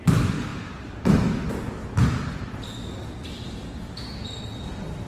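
A basketball bouncing on the court floor three times, about a second apart, echoing in the gym, then short high-pitched sneaker squeaks on the floor.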